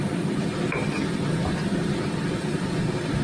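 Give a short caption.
Stone pestle crushing fried potatoes in a stone mortar.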